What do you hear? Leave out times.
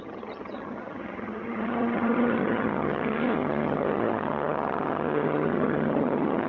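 A rally car's engine approaching on a stage.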